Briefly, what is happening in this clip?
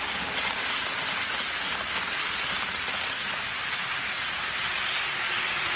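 HO scale model freight trains rolling along sectional track, a steady hiss and clatter of metal wheels on rail. The sound shifts abruptly a few times.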